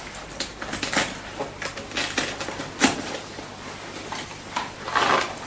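Irregular scratchy strokes and rustles of painting on a paper sheet laid on the floor, with a sharp click a little over two and a half seconds in and a longer, louder rustle about five seconds in.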